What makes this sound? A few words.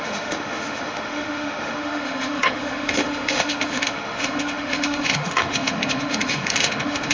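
Rubik's cube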